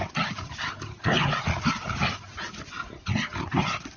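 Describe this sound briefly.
German Pinschers play-fighting, their dog noises coming in short loud bursts at irregular moments through the scuffle.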